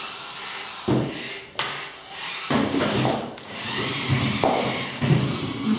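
FTC competition robots driving on the field: electric drive motors running in short, irregular bursts, with wheels rolling and knocking on the plywood ramp and a sharp knock about one and a half seconds in.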